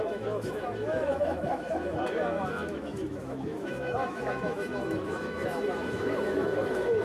Walhain, Belgique - Local festivity
A local festivity in Perbais. This a cuistax race. This small village is very active in all kind of feasts.